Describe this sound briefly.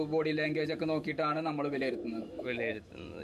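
Gaditano pouter pigeons cooing under a man's speech.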